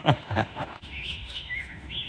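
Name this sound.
bird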